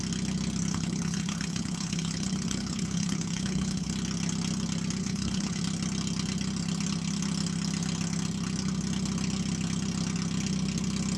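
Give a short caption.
A VW Golf Mk1's 2.0 8V four-cylinder engine running with no exhaust fitted, so it sounds loud and raw.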